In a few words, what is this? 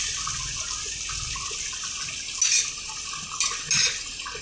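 tongs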